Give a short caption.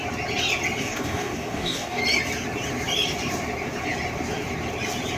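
A large flock of broiler chickens in a shed: a constant din of birds over a steady machine hum.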